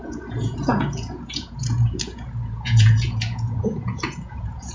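A person eating with their hands: soft wet chewing and mouth noises, with scattered small clicks.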